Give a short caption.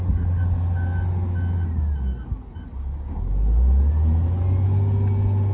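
Volvo wheel loader's diesel engine working under load, its revs dropping and climbing back several times as it shuttles back and forth.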